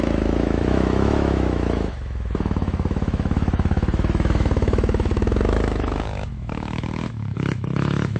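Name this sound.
motorcycle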